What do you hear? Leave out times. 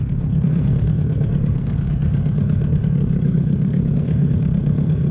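Boat's outboard motor running steadily at low trolling speed, a constant low hum.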